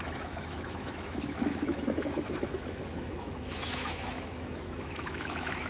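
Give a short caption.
Water trickling and splashing in a pedicure spa chair's foot basin as its whirlpool jet churns the water, over a steady low hum.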